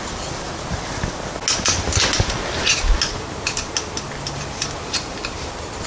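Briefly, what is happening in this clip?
Hex key clicking and scraping against screws in an aluminium V-slot extrusion frame as they are tightened.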